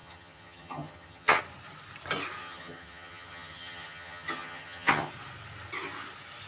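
A steel spatula stirring a tomato and greens curry in a black nonstick kadai, knocking and scraping against the pan about five times over a faint frying sizzle.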